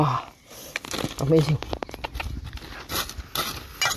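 Two short vocal exclamations, near the start and about one and a half seconds in, then a metal hand trowel scraping and crunching through dry soil and small stones in irregular crackly strokes.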